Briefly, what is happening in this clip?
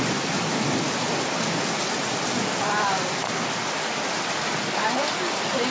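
Heavy rain pouring steadily through forest, a constant hiss.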